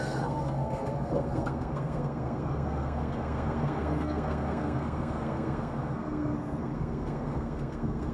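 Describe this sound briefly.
Tram running on its rails, heard from the driver's cab.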